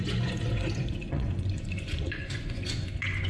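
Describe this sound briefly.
Kitchen tap running onto raw fish in a stainless steel sink, splashing as the fish is rubbed clean under the stream.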